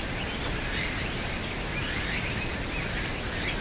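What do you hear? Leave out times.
Summer countryside ambience.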